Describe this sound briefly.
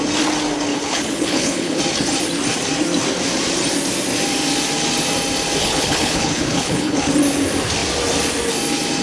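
Onboard sound of a rear-wheel-drive RC drift car on a Re-R Hybrid chassis: its electric motor and drivetrain whining, the pitch rising and falling with the throttle, over the steady hiss of its tyres sliding on the smooth track surface.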